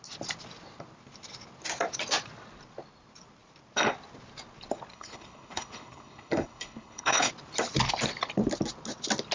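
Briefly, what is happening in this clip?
A thin blade scraping at a small brass disc, with light clicks and taps as the brass parts are turned and set down on a wooden bench; a few sharper clicks stand out.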